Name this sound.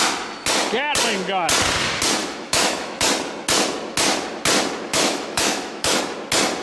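Gatling gun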